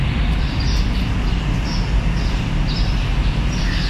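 Steady outdoor background noise with a low rumble, and short high bird chirps repeating every second or so.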